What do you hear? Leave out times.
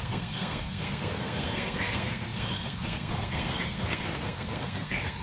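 Outdoor ambience: small birds giving short chirps again and again, with faint insect buzzing and a steady low rumble underneath.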